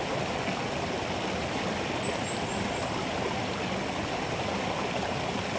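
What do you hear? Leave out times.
Water of the Kotodaki waterfall and its stream rushing steadily and evenly, with no change in level.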